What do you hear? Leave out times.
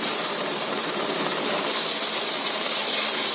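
Coffee huller driven by a small petrol engine running steadily, with a dense rattling rasp of dried coffee being hulled inside.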